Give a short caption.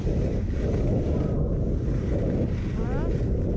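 Wind buffeting a helmet-mounted GoPro's microphone, a loud low rumble that rises and falls, while skiing slowly over snow.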